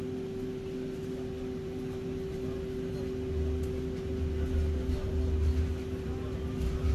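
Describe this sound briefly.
Cabin sound of a T1 tram: a steady electrical hum while it stands at the stop.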